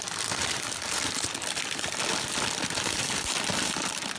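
Dry pasta poured from a crinkling plastic bag into a pot of boiling water: a steady, dense crackle and hiss with many small ticks.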